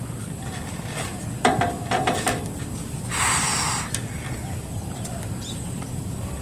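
Steady outdoor background noise with a few light knocks about one and a half seconds in, and one short breathy hiss a little past the middle.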